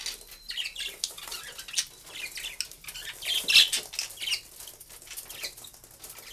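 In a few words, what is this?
budgerigar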